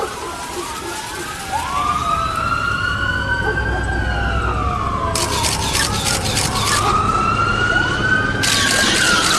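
Several police sirens wailing together, each rising slowly in pitch and sliding back down, over a low rumble. Two short bursts of hiss come about five and nine seconds in.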